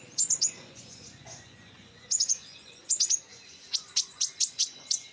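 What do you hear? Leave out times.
Olive-backed sunbird (kolibri ninja) singing.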